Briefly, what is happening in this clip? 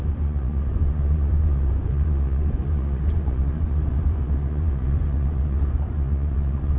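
Car driving at road speed, heard from inside the cabin.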